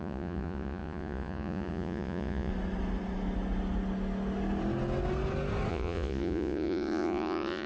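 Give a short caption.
2018 Chevrolet Camaro SS's 6.2-litre V8 through an MBRP axle-back exhaust, cruising with a steady drone.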